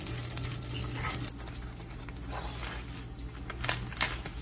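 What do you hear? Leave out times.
Breaded chicken nuggets sizzling in hot oil in a cast-iron skillet.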